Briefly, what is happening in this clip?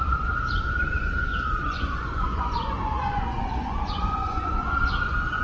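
An emergency vehicle's siren wailing.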